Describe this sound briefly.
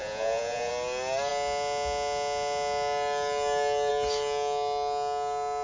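Audio tone from a square-wave oscillator fed through a four-pole sine-wave filter and played on a loudspeaker. As the oscillator is tuned up from 39 Hz toward 144 Hz, the tone rises slowly in pitch and grows louder.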